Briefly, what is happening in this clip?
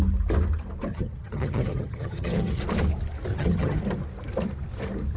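Wind buffeting the microphone with a deep, gusting rumble while water splashes and slaps against the hull of an Optimist sailing dinghy under way, with frequent short knocks.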